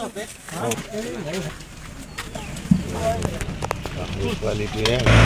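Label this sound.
backhoe engine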